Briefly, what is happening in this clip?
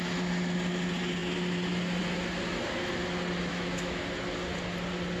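Steady hum from the standing TRAIN SUITE Shiki-shima (E001 series) luxury train, a low tone over a wash of equipment noise.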